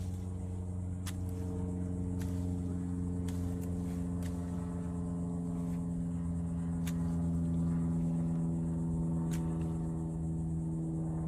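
A steady low engine drone of several held tones, swelling slightly past the middle, with sharp snips of hand loppers cutting brush every second or two.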